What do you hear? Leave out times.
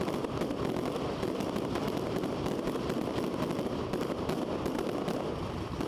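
Fireworks display: a dense, continuous barrage of aerial shells bursting, the bangs running together with hardly a gap.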